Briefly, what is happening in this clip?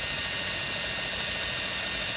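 Electric drill running as a twist bit bores holes through plywood, a steady motor whine that swells briefly under load.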